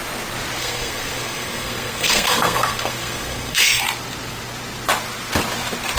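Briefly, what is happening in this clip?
Several bursts of sharp metallic clicks and clacks.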